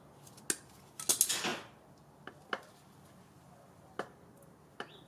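Sharp clicks and light metallic clatter of pliers and small parts handled against an aluminium intake manifold, with a short rattle about one and a half seconds in.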